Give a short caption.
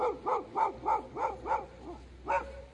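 A hound barking at another dog in three long runs of fast, high barks, with single barks between the runs. It is an angry hound charging at a malamute.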